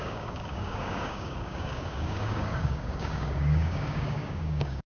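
Hummer's engine running under load as it ploughs through deep snow, swelling in surges in the second half, with wind on the microphone. The sound cuts off suddenly near the end.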